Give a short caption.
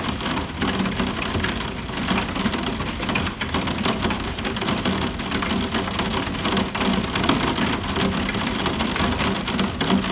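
Moderate summer rain falling steadily on a roof window, a dense stream of small drop impacts with no thunder.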